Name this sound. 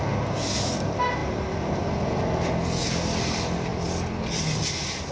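broom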